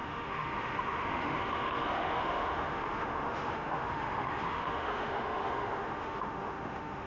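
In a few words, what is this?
road traffic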